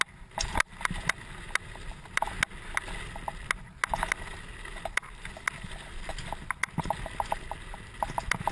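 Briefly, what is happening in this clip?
Mountain bike clattering down a rough gravel trail: tyres crunching over loose stones, with frequent, irregular sharp knocks and rattles from the bike as it bounces.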